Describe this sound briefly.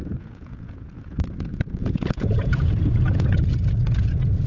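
Inside a car.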